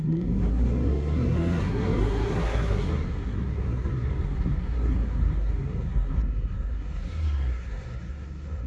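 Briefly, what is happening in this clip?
Ford Mustang GT's V8 engine heard from the cabin, running through the gears.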